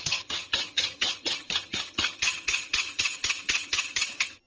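Suppressed rifle firing a rapid string of shots, about five a second, that stops abruptly shortly before the end.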